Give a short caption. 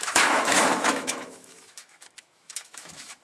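Repeated crashing and rattling of a gutted Sanyo EM720 microwave oven's sheet-metal shell being kicked and smashed apart, about ten separate blows with short pauses between.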